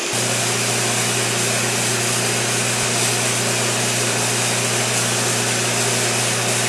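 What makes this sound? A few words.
machine hum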